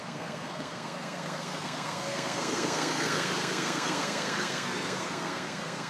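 A vehicle passing on a road: a broad rushing noise that swells to its loudest about halfway through and then fades away.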